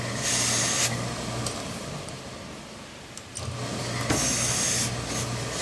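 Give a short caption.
Tailor's hose-fed steam iron in use on suit fabric.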